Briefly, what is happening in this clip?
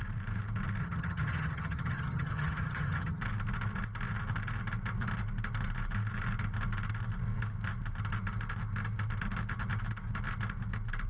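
Luscombe light aircraft's piston engine and propeller running steadily at low power while the plane rolls on a grass airfield.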